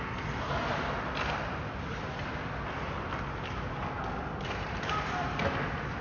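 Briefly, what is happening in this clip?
Ice hockey play: steady noise of skates on the ice, broken by several sharp clacks and thuds of sticks, puck and bodies against the boards.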